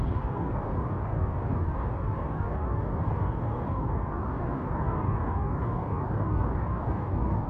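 Steady outdoor background noise from the camera's field recording: an even hiss and low rumble with no single clear source, fading out near the end.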